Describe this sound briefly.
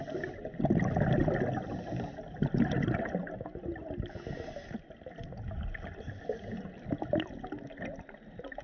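A scuba diver's breathing heard underwater through the camera.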